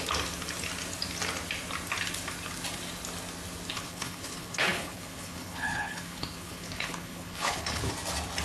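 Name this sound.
frying food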